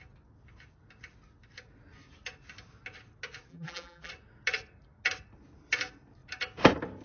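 Oil drain plug being spun out of a car's oil pan by hand, with a run of small sharp ticks of dripping oil and the threads, growing louder and more frequent. Then comes one louder clink about six and a half seconds in, as the plug comes free and the oil starts to pour into the drain pan.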